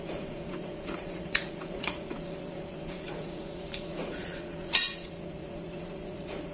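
Light clinks and knocks of china plates, with crisp fried tempe being picked up by hand. A few sharp clicks, the loudest about five seconds in, sound over a steady low hum.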